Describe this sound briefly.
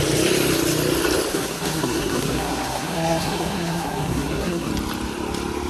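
A motor vehicle driving past on the road.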